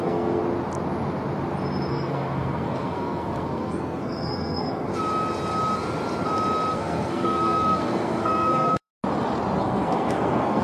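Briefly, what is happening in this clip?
City buses running with steady engine and traffic noise.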